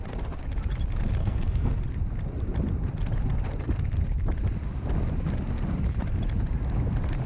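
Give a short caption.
Mountain bike riding fast down a rough downhill trail: steady wind rush on the microphone and rumbling tyres, with frequent sharp clicks and rattles from the bike over the terrain.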